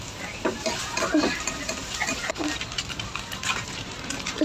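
Chopped onions sizzling in hot oil in a steel pan, with irregular clicks and scrapes of a spatula stirring them against the pan.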